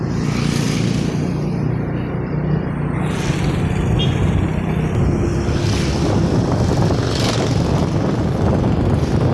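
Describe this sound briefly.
Motorcycle engine running steadily while riding down the street.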